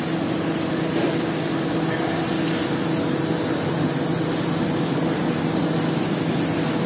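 Steady motor hum from carpet-washing equipment running, with a hiss of water over it on a soaked, foamy rug.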